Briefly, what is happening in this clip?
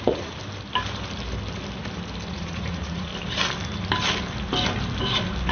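Thick curry gravy sizzling in a wok while a spatula stirs and scrapes through it.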